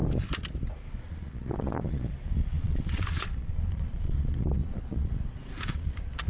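Pneumatic nailer on an air hose firing nails down into a wooden plate: sharp shots every second or few, some in quick pairs, with a run of four in the last two seconds.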